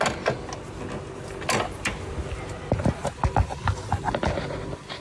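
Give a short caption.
Hand tools clicking, clinking and scraping against metal in irregular short knocks as a bolt holding a line is tightened back.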